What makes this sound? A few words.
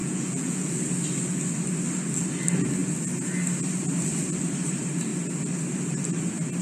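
background hum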